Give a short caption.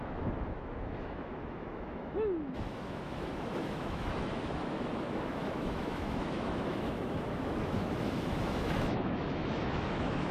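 Steady rush of whitewater around a kayak on a fast river rapid, with wind noise on the microphone.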